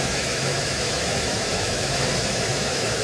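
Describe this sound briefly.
GNR N2 class tank engine No. 1744 giving off a steady hiss of escaping steam as it moves slowly, bunker first.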